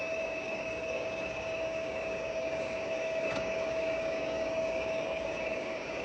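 Giana heavy-duty lathe running under power cross feed: a steady mechanical hum from the gearing with a constant whine. There is a faint click about three and a half seconds in.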